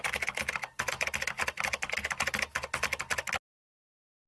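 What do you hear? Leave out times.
Rapid typing on a computer keyboard.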